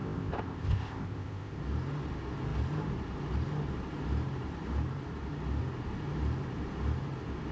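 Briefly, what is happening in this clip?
Buick Century station wagon's engine running.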